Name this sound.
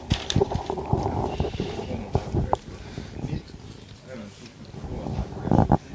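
voices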